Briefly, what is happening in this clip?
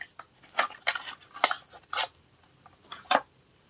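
Cardboard product box and its packaging handled and opened.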